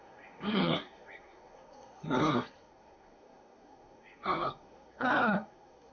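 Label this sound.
kangaroo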